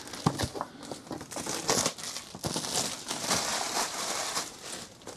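Packaging crinkling and rustling under hands, with a few sharp clicks, as a new transmitter's box is unwrapped.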